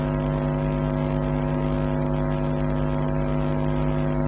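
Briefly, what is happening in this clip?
Steady electrical mains hum in the recording, a low buzz with a stack of even overtones and a faint hiss, unchanging throughout.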